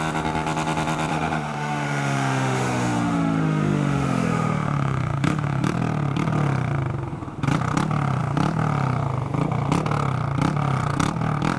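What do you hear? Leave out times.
A 160 cc motorcycle with a bare straight-pipe exhaust and no muffler, running loud while being ridden.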